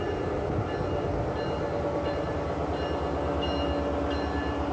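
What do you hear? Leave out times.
Amtrak Siemens Charger diesel locomotive running steadily as the train pulls away along the platform.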